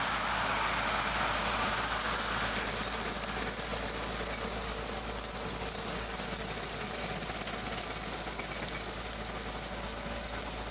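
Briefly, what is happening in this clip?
Snow-clearing motor grader working the road, its diesel engine running with a steady low rumble and a continuous high-pitched squeal over it.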